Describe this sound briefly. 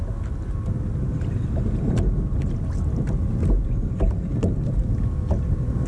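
Wind buffeting the microphone in a steady low rumble, with water lapping against a kayak hull and scattered light clicks.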